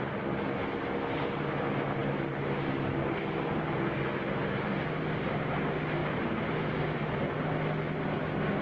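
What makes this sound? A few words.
boat engine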